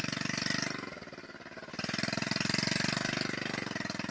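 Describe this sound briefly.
Small single-cylinder engine of a "motor Sukhoi", a mountain motorcycle fitted with a cargo rack, running under steady load as it climbs a dirt trail.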